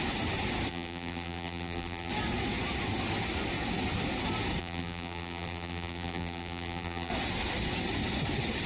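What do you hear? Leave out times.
Steady, unbroken roar of a waterfall and its churning plunge pool.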